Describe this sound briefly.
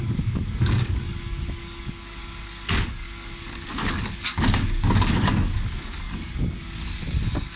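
Dennis Eagle Elite 6 refuse truck's diesel engine running, with the Terberg TA-DE rear bin lift working as it raises and tips wheelie bins, the bins knocking and clattering against the lift and hopper again and again.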